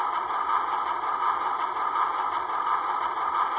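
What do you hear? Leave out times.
HO scale Broadway Limited Paragon 4 PRR E6 4-4-2 model steam locomotive running on a rolling test stand as its throttle is stepped up.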